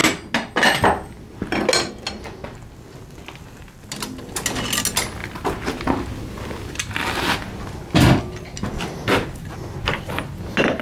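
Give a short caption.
Hand hammer striking a hot steel bar on an anvil to cut it to length.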